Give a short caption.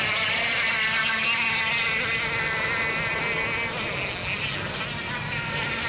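K&B 3.5 cc two-stroke glow engine of a radio-controlled F1 model boat running at speed on the water, its carburettor being tuned. The loud engine note keeps rising and falling in pitch as the boat passes back and forth.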